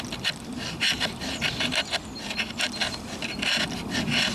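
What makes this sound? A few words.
knife scraping wood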